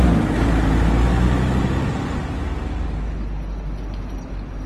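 A truck driving past and away, its engine and road noise loudest at the start and fading steadily over several seconds.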